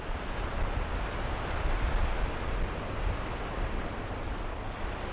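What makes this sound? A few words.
ocean waves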